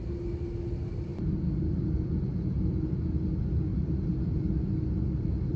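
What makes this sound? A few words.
vehicle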